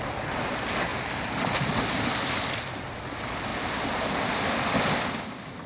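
Ocean surf washing over the rocks and steps at the water's edge: a steady wash of waves that swells and eases.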